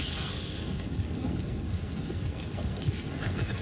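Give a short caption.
A low, steady rumbling haze.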